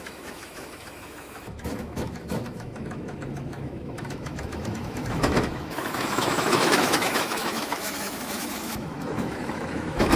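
Ladder truck's lift machinery running as the platform carries a load down the ladder, a fast rhythmic mechanical clatter that grows louder about halfway through.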